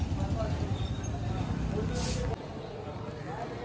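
A vehicle engine idling steadily among background chatter, cut off abruptly about two-thirds of the way through, after which only quieter crowd chatter remains.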